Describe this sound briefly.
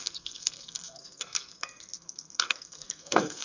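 Sliced red onion and garlic frying in hot oil in a nonstick pan.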